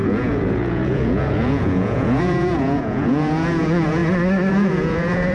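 Motocross dirt bike engines revving hard while racing, heard from a helmet-mounted camera: the pitch climbs and drops repeatedly through gear changes, then holds steadier from about three and a half seconds in. A second bike running alongside adds its own engine.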